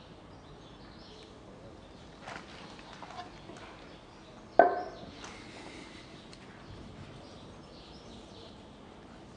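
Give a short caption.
Handling noises at close range: a few short clicks and knocks.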